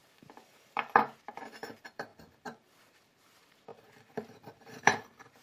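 Short steel bar offcuts knocked together and set down on a workbench: sharp metal clinks and clunks, the loudest about a second in and again near the end, with lighter clicks between.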